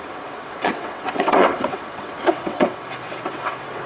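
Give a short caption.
Cardboard packaging being opened and handled: packing tape slit and cardboard boxes knocked and slid about, heard as scattered sharp knocks and rustles.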